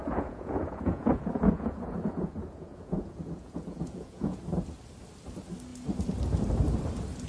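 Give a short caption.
Thunderstorm.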